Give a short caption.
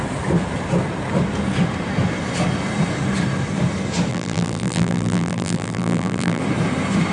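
BR03 steam locomotive working past close by.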